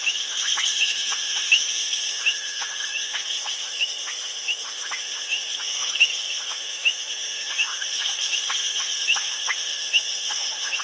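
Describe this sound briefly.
Night chorus of crickets and other insects: a steady high-pitched trilling.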